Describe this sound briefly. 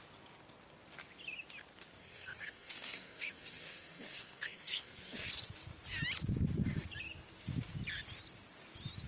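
A steady high-pitched insect drone.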